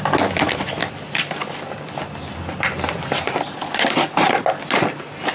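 Rustling with scattered clicks, close to the microphone, including a cluster of sharper clicks about three and a half seconds in.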